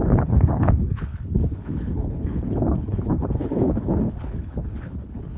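Wind buffeting the microphone: an uneven, rumbling noise that surges and eases.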